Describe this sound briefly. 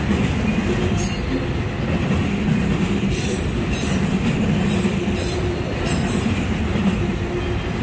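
Autorack freight cars rolling past at close range.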